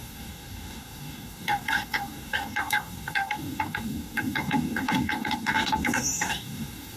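A metal spoon stirring a hot drink in a stainless steel camping mug. From about one and a half seconds in until near the end, it clinks against the sides again and again with a bell-like ring.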